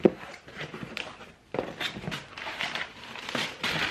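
Cardboard box flaps opened and a brown paper bag pulled out, rustling and crinkling, with a sharp knock near the start.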